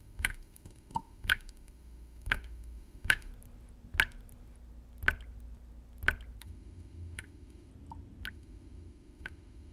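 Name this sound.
dripping faucet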